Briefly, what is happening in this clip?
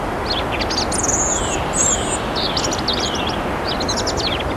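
Songbirds singing: quick, high, varied phrases follow one another over a steady low background rush.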